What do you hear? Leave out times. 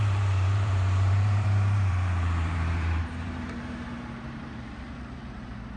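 New Flyer D40LF transit bus with a Cummins ISC diesel, heard first from inside the cabin as it drives.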